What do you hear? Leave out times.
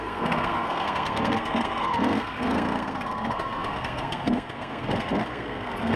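KTM 125 EXC two-stroke enduro engine revving up and down over and over as the throttle is worked.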